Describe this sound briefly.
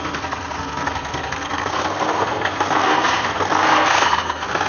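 Victory Vegas V-twin engine running on straight pipes with no mufflers.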